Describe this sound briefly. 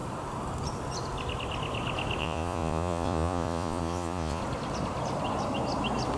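Small birds chirping.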